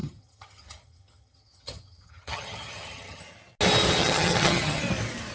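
Electric hand mixer beating eggs and sugar in a glass bowl: its motor starts about two seconds in, runs louder from about three and a half seconds in, and stops near the end with a knock.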